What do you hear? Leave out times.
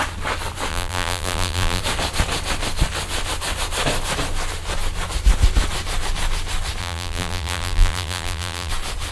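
Close-miked rubbing and scratching of a wire scalp massager's prongs working through a wig's hair.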